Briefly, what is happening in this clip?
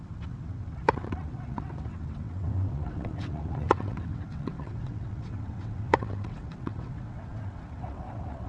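Tennis ball struck by a racket. A serve comes a moment in.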